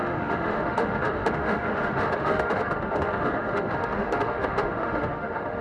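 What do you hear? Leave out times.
Off-road buggy engine running under throttle, heard from on board as it drives over rough dirt tracks.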